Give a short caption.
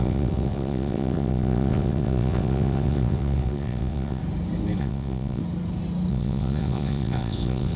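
Car interior noise while driving: a steady low engine and road rumble heard inside the cabin.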